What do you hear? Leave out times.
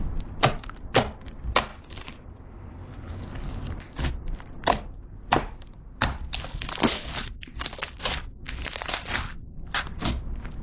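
Thick pink slime, clear slime loaded with mixed-in ingredients, being poked, pressed and kneaded by hand.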